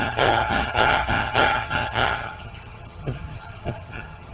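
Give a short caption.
A man panting in imitation of a thirsty stag.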